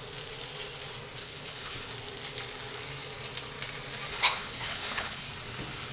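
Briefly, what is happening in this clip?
Lotus root slices stuffed with minced pork sizzling steadily as they pan-fry in oil.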